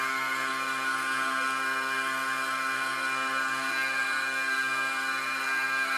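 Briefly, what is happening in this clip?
Steady electrical hum from powder-coating booth equipment running while parts are sprayed, made of many steady tones stacked together.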